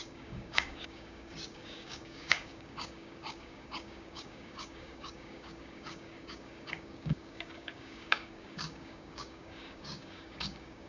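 Fabric shears snipping through woven fabric in a run of short, crisp cuts, about two a second and uneven in loudness.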